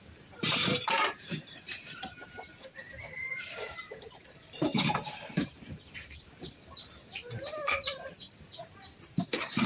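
Chickens clucking around a farmyard, with small bird chirps and several sharp clattering knocks a few seconds apart, the loudest about half a second in and near the end.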